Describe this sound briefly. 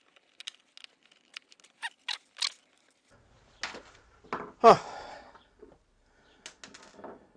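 Foam inserts being torn and prised out of a wooden instrument box: irregular tearing, crunching and scraping, broken up by small clicks and knocks of wood and metal fittings.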